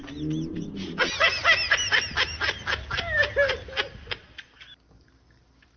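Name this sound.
laughter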